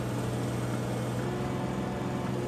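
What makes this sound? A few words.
skid steer engine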